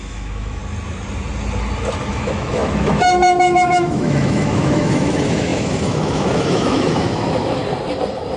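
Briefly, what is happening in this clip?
CFR class EA electric locomotive hauling a passenger train: its horn sounds one blast.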